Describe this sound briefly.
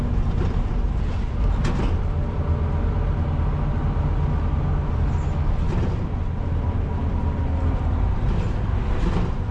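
A Scania Omnicity single-deck bus (CN230UB chassis) heard from inside while driving, its drivetrain running with a loud differential whine over the engine rumble. The whine is the sign of a worn-out ("knackered") differential. A few sharp knocks and rattles come from the bus body along the way.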